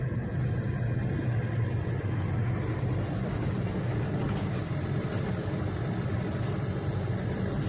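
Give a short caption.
Shantui SE135 hydraulic excavator's diesel engine running steadily while working.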